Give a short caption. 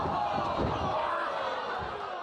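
Wrestlers' bodies slamming onto the ring mat in repeated thuds, under shouting voices and crowd noise.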